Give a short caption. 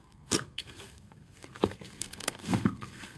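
Hands squeezing and kneading thick slime, with a dense run of small crackling clicks and pops.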